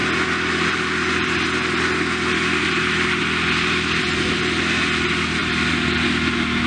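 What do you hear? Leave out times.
Anakonda fire-rescue hovercraft running steadily: a continuous engine drone with a wide hiss of fan and rushing air over it.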